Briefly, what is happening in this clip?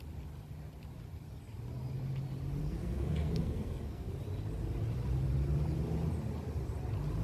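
Road traffic going by.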